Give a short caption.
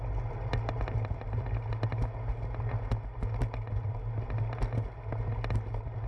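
Steady wind rumble and tyre noise picked up by a handlebar-mounted GoPro on a moving bicycle.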